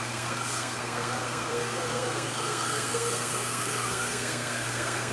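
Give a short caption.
Hand dryer built into an Acorn all-in-one slab sink fixture blowing air.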